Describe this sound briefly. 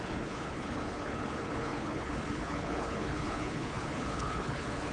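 A Seagrave ladder truck's diesel engine idling steadily: an even drone with a faint, unchanging hum over it.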